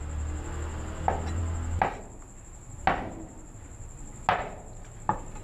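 Cleaver chopping squid balls on a wooden cutting board: five separate knocks of the blade striking the board, roughly a second apart and unevenly spaced.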